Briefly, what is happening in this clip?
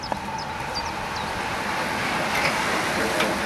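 A large pack of road-racing bicycles sweeping past.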